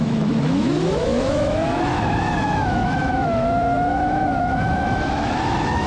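A 5-inch FPV quadcopter's brushless motors and propellers whine. The pitch sits low at first, then rises sharply about half a second in as the throttle comes up, and holds high with small wavers. Loud wind noise on the microphone runs underneath.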